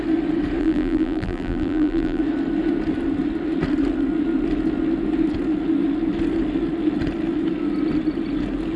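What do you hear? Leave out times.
Steady rushing road noise of a bicycle being ridden.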